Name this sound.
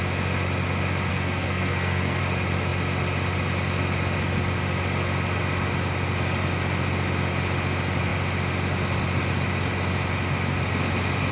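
tractor engine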